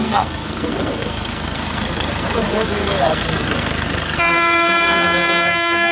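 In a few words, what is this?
vehicle horn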